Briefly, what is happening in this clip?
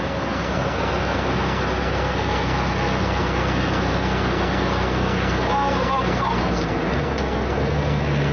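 Inside the cabin of a 1969 Land Rover on the move: a steady, noisy engine and drivetrain drone.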